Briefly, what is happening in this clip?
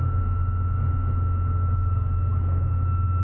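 A steady high whistle from a curved LED light bar catching the wind at highway speed, sounding like a jet, heard inside the cab over the low, even drone of a Dodge pickup's Cummins inline-six turbo-diesel and its road noise.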